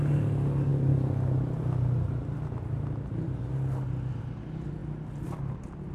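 A motor vehicle's engine running with a steady low hum, fading over the last few seconds.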